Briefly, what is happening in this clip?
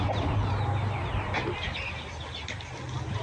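Chickens clucking.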